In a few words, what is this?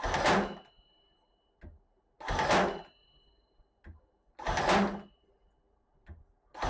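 brad nailer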